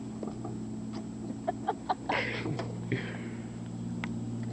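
Boat motor running with a steady low hum, with a few short clicks and scuffs of handling near the middle.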